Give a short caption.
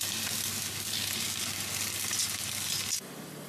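French toast frying in butter in a nonstick pan.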